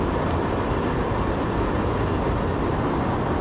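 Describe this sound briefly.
Steady rushing of a river's current running over rocks and shallow riffles, an even wash of water noise.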